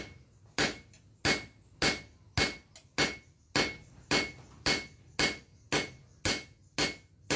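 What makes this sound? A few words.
hammer on anvil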